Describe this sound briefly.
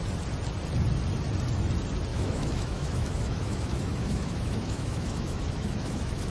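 Steady rain with thunder.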